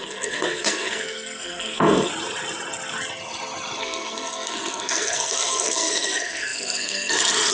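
Minced chicken frying in a nonstick pan, a hissing sizzle that grows louder from about four and a half seconds in and again near the end. There are three sharp knocks, about a half and one and a half seconds in.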